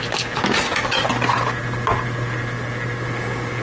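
Light clicks and taps of a Matchbox toy-car box and its contents being handled and opened, bunched in the first two seconds with one sharper click about two seconds in, after which only a faint steady hum remains.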